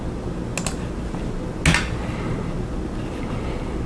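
A few clicks of computer keys: a quick faint pair about a second in, then one sharper click about two seconds in, over low room tone.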